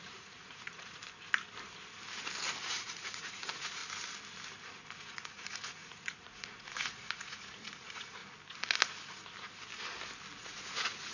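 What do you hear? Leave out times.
Newborn Jack Russell Terrier puppies and their mother shifting on bedding: faint rustling with many small clicks and a few louder rustles.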